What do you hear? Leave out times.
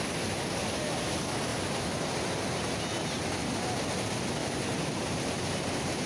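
Steady rush of white water at Duduma waterfall, pouring over the rock ledges at the top of the falls.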